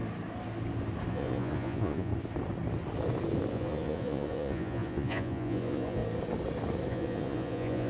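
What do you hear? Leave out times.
Boat's outboard motor running at a steady speed as the catamaran motors along, with wind buffeting the microphone.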